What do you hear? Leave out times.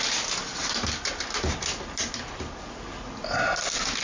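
Foil vapour barrier tape being pulled off its backing and handled, with irregular crackling and rustling.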